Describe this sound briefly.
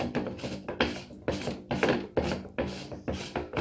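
Handling of a 6-inch PVC pipe and its freshly cemented end cap.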